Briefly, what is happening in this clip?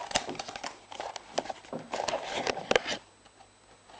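Cardboard phone box and paper packaging handled.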